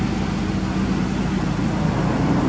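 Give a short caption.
Honda Accord Euro R's K20A four-cylinder engine idling steadily, with a steady hiss over it.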